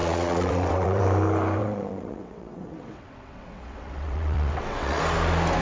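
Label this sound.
car engine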